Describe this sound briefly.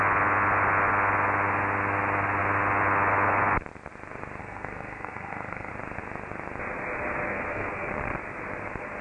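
Shortwave receiver audio in AM mode: hiss and static with a steady hum, as the software-defined radio is tuned between the standard-frequency channels.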